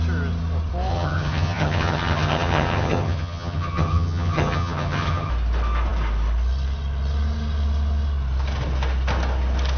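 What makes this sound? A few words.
backup alarm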